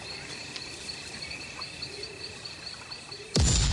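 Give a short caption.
Insects chirping in a fast, even pulse, with a steady high tone beneath.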